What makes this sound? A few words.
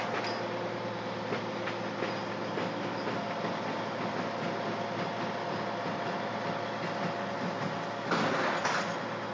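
truck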